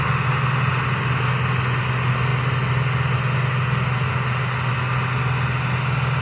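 Claas Dominator 58 combine harvester running steadily at work: a constant low engine drone with an even hiss above it.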